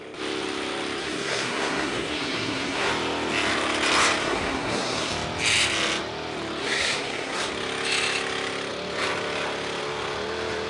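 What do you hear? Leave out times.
Petrol string trimmer running hard and cutting grass, its engine pitch rising and falling as the throttle is worked, with frequent sharp cracks.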